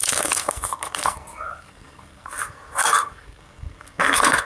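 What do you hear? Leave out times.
Plastic wrapping being torn off and crinkled from a small cardboard toy box, and the box's cardboard torn open, in several bursts of tearing and crinkling.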